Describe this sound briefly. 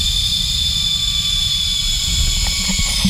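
Zip-line trolley pulleys whining along the steel cable, with wind rushing over the microphone.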